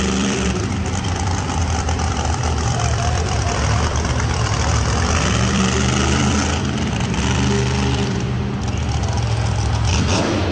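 Monster truck engine running loud, revving up and falling back several times as the truck drives and turns on the dirt.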